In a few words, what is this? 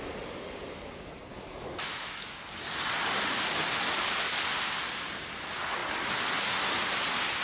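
ocean waves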